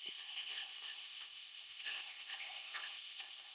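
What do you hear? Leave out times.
Chopped onions sizzling in hot oil in a pot while a spoon stirs them, with frequent short scrapes and taps of the spoon against the pot.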